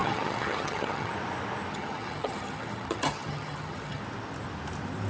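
A metal spoon stirring smoked vegetables in a foil pan, with a couple of sharp clinks about three seconds in, over a steady background hiss.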